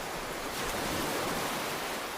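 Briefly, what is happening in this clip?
Sea waves breaking and washing in as a steady rushing surf.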